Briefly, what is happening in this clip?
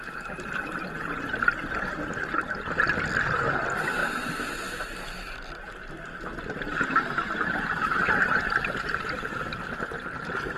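Underwater ambience of a scuba dive: divers' exhaled regulator bubbles rushing in a few swells, over a steady whine.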